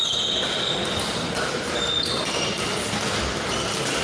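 Badminton hall ambience with scattered short, high squeaks of court shoes on the floor.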